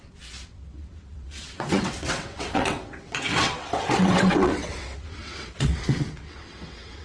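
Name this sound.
movement noise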